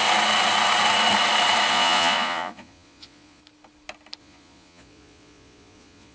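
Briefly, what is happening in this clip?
Bench drill press running steadily with a whine while drilling holes through a folding-knife handle.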